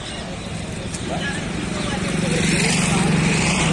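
A motor vehicle's engine drawing near, growing steadily louder over the last two seconds.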